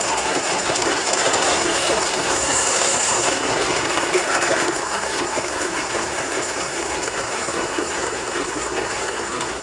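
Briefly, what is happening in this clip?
Benchtop drill press motor running steadily while drilling holes through a plastic cassette tape shell.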